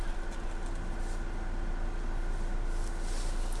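Motorhome engine idling steadily, heard from inside the cab: a constant low rumble with a faint steady hum above it.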